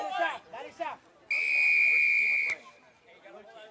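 A rugby referee's whistle blown once, one steady, high, loud blast lasting just over a second, stopping play at the tackle. Players shout just before it.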